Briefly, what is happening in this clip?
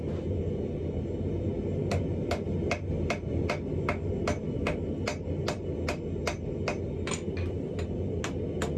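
Hand hammer striking red-hot wrought iron on an anvil, with a ringing clang at each blow.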